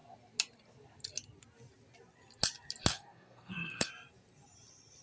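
Honda Wave 125 gearbox gears and shafts clinking against each other as they are turned by hand in the open crankcase half. About half a dozen sharp, irregular metal clicks, the loudest near the middle.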